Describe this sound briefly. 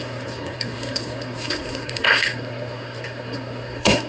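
Trading cards being handled at a table: light rustling.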